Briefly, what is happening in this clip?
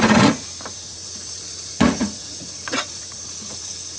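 Kitchen utensils handled against a stainless steel mixing bowl and a plastic cutting board: scattered sharp clicks, taps and knocks from a knife and a wooden spoon.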